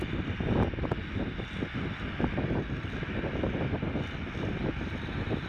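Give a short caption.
Diesel engine of a wheel loader running steadily as it drives and raises its bucket, with gusts of wind buffeting the microphone throughout.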